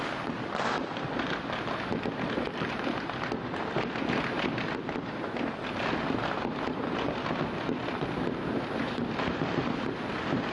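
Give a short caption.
Firecrackers and fireworks going off all over a city at once, merging into a steady crackle like heavy rain, with sharp pops and bangs scattered through it.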